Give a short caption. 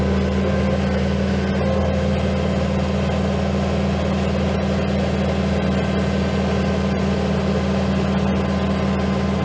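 2014 Bobcat S750 skid steer's 3.4-litre four-cylinder diesel engine running steadily as the loader is driven and its bucket is raised.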